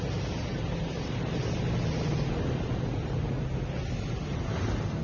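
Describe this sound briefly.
Heavy wind and road rush at speed inside a Chevrolet Corvette C6's cabin, with the engine's low drone underneath.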